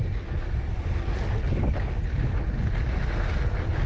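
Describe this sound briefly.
Wind buffeting a GoPro Hero 9's microphone on a moving mountain bike, a heavy low rumble with frequent knocks and rattles from the bike over rough ground.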